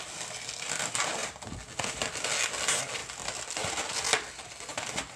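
Inflated latex modelling balloons being handled and twisted, rubbing against each other and against the hands in irregular scrapes with a few short sharp crackles, as a lost pinch twist is reworked.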